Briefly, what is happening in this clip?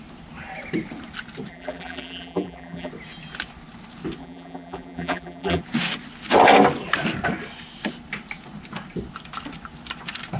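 Scattered small clicks, knocks and water sounds as a bass is landed by hand over the side of a jon boat.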